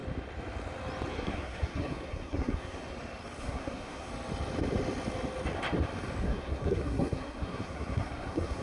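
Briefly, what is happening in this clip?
Caterpillar 312 excavator's diesel engine running steadily under load as it digs and swings earth into a dump truck, with an occasional knock.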